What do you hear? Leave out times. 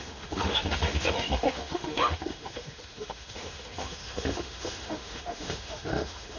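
A group of pigs, sows and young piglets, grunting and squealing in many short, irregular calls.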